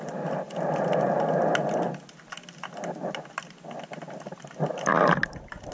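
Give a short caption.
Underwater audio from a submerged action camera: a constant crackle of small clicks.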